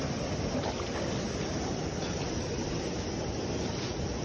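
Loud, steady rush of a fast-flowing Himalayan mountain river.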